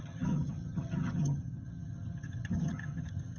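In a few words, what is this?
water fountain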